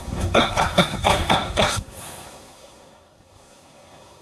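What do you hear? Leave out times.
A person laughing in a quick run of about five short bursts.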